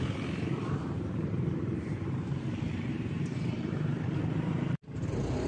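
Motorcycle engine running steadily while riding, with wind and road noise over the microphone. The sound drops out for an instant about four and a half seconds in.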